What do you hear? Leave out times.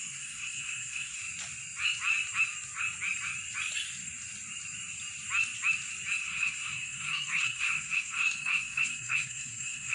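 Frogs calling in a swamp at night: runs of short, rapid croaking notes repeated in bursts, several frogs overlapping, over a steady high-pitched insect drone.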